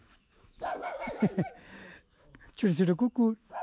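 Puppies barking in two short spells, about a second in and again near the end, some calls sliding sharply down in pitch.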